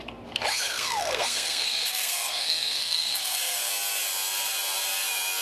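Angle grinder with a flap disc starting up about half a second in, then grinding steadily along the hemmed edge of a Ford Model A steel door skin, wearing through the folded-over pinch weld so the skin can be taken off.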